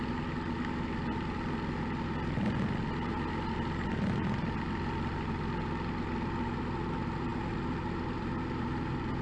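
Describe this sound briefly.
Motorcycle engine running steadily at cruising speed with wind rush, heard from a camera mounted on the bike behind its windshield.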